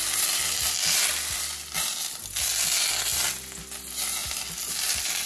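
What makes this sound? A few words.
sizzling oil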